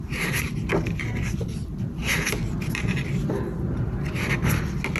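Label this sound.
paper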